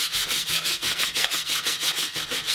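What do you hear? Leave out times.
Hand work on a wooden axe handle.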